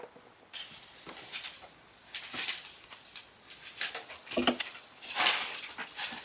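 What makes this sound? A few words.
mouse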